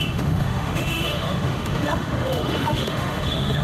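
Busy open-air market sound: a steady low rumble of traffic under people talking, with a few sharp knocks from a knife chopping fish on a wooden block.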